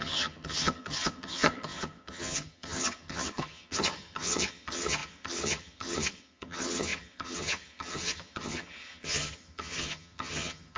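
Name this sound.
knife scraping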